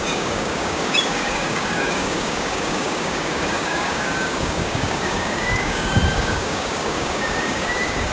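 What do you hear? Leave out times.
Steady rushing of a fast river, with scattered short high chirps over it and a few faint knocks.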